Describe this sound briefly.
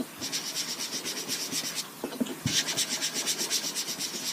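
An inked foam finger dauber rubbed over a paper art card to blend ink.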